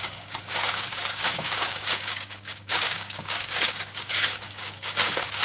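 Aluminium foil crinkling and rustling as a kitchen knife scores slits into the side of a whole gilthead bream lying on it, with a brief lull about halfway through.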